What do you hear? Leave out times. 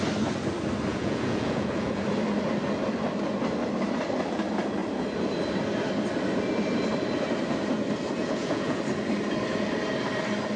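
Freight cars of a passing manifest train rolling by at steady speed: a continuous loud rumble of steel wheels on rail, thick with rapid clicking, and a faint high wheel squeal now and then in the later part.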